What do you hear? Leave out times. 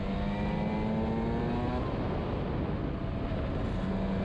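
Suzuki RM125 two-stroke dirt bike engine running hard under the rider.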